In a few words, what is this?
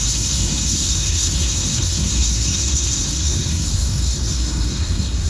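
cicada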